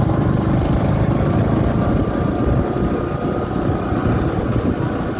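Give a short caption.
Motor scooters running steadily as they climb a dirt road, with wind rushing over the microphone.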